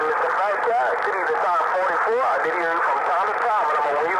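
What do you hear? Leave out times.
A distant station's voice coming through a President HR2510 radio's speaker: thin and hard to make out, cut to a narrow band and laid over steady static hiss.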